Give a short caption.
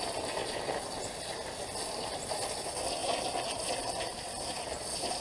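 Two sharp clicks.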